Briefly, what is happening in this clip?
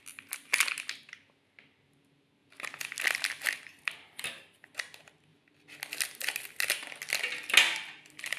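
Plastic snack wrappers crinkling in repeated bursts with short pauses: a Deka Crepes multipack bag being emptied.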